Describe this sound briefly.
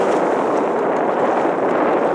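Steady rushing noise from a boat under way on open water: wind on the microphone mixed with motor and water noise.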